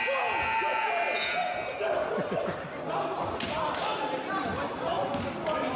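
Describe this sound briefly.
End-of-game scene in a gym.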